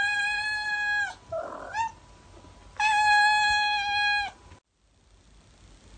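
A cat meowing: two long, drawn-out meows held at an even pitch, with a short rising chirp between them. The sound stops abruptly near the end, leaving faint room tone.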